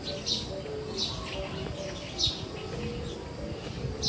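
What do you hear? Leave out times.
A small bird chirping over and over.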